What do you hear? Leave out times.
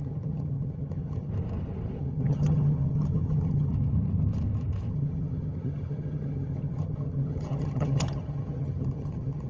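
Road noise inside a moving car's cabin: a low rumble of tyres and engine that swells and fades several times.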